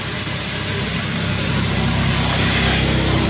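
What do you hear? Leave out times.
A motor vehicle passing by.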